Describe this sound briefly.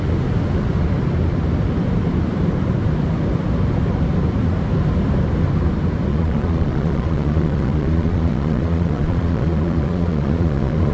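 Rubber-tyred Montréal Métro train running at a steady speed through a tunnel, heard from inside the car: a steady low rumble that does not rise or fall.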